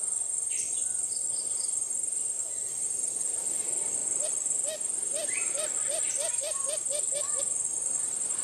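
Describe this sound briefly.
Insects keep up a steady, high-pitched drone throughout.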